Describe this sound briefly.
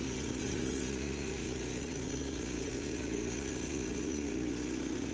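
ATV engine running while the quad is ridden over grass and a dirt track, its pitch rising and falling gently with the throttle.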